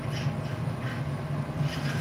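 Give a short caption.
The gas-fired glory hole and furnace burners of a glassblowing studio running steadily: a constant low hum with a hiss above it.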